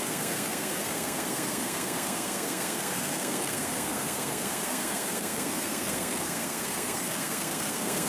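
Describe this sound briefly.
Steady rush of flowing stream water, even and unbroken.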